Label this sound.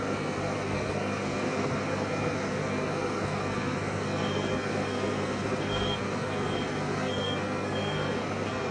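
forklift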